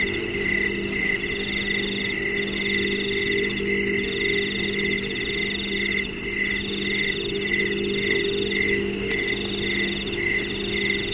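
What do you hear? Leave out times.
Night chorus of crickets and other insects.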